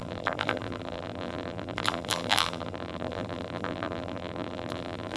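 Steady hum with a few short metallic clicks and knocks, a small cluster about two seconds in and one more near the end, from working a shop press to try to break a rust-seized bolt stub free of an engine mount sleeve.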